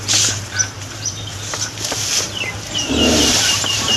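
Small birds chirping, ending in a quick run of about eight short, evenly spaced chirps. A brief low sound comes under them about three seconds in.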